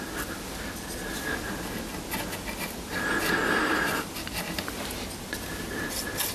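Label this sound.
paintbrush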